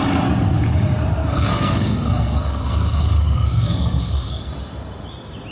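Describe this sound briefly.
Outdoor city ambience: a steady low rumble of background noise.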